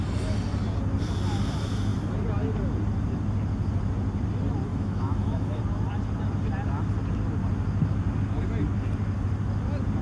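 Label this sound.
hum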